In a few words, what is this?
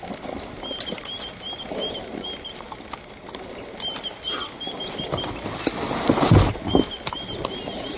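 ambience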